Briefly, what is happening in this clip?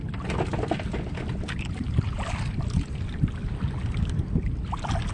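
Wind buffeting the microphone over water lapping against a small outrigger boat's hull: a steady low rumble, with scattered light knocks and splashes.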